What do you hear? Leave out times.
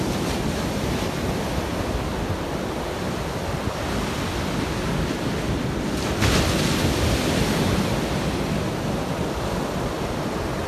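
Small ocean waves breaking and washing up a sandy beach.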